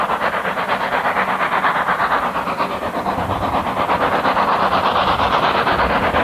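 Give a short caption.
Steam tank locomotive hauling a rake of coaches approaching along the line. Its exhaust and the running of the train grow steadily louder throughout, with the sound swelling and ebbing as it comes.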